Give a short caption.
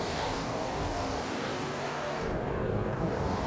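Drag-racing cars' engines running loudly at the starting line of a drag strip.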